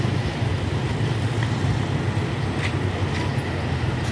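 Hyundai tour coach's diesel engine idling steadily as a low, even hum.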